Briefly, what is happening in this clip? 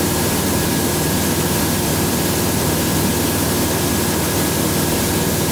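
Remos GX light-sport aircraft's Rotax 912 four-cylinder engine and propeller heard from inside the cabin at full throttle in a steady climb.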